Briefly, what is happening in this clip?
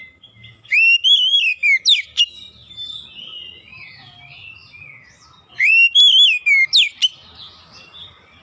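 Oriental magpie-robin singing.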